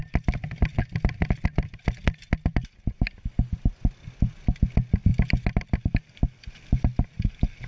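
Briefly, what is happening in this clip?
Downhill mountain bike rattling and clattering over a rough trail: rapid, irregular knocks from the frame, chain and suspension over bumps and roots, over a steady rush of tyre and wind noise.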